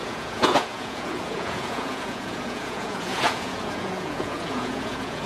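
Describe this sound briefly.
Asian elephant rubbing its head against a boulder.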